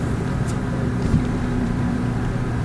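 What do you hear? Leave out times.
Steady low background hum.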